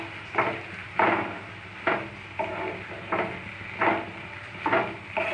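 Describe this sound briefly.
A spatula stirring boiled fusilli pasta and sliced vegetables in a nonstick kadai.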